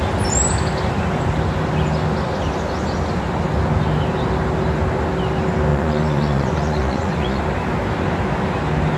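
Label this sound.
outdoor ambience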